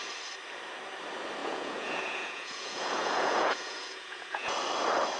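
Aviation radio channel open between transmissions: a steady hiss with its upper part cutting in and out, and two louder breathy rushes of noise, one about two and a half seconds in and one about four and a half seconds in.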